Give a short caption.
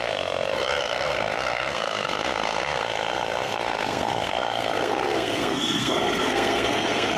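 Dirt bike engine revving hard under full throttle on a steep hill climb, its pitch rising and falling as the rear wheel spins and bites.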